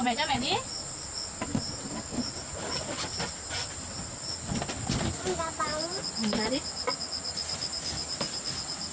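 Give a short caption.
Insects chirring steadily at a high pitch, with scattered knocks and taps.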